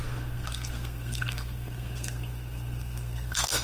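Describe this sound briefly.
Close-up eating sounds: a crisp hard taco shell is bitten and chewed with a mouth closed.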